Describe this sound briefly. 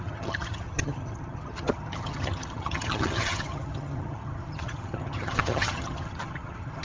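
Hooked trout thrashing and splashing at the water's surface in short bursts, over a low steady rumble.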